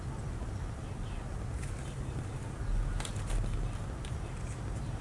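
Steady background hiss with a few light clicks and a soft low bump about three seconds in, from coloured pens being handled on a desk.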